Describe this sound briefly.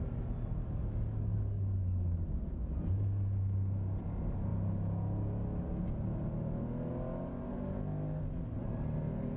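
Porsche 911 SC's air-cooled flat-six racing engine under full load, heard from inside the cabin: the engine note climbs with the revs and drops back at each gear change, several times over.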